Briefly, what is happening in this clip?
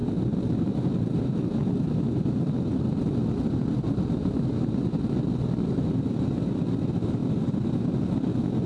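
Lockheed L-1011 TriStar cabin noise heard from a window seat over the wing: the Rolls-Royce RB211 turbofans and rushing air, loud and steady through the climb after takeoff.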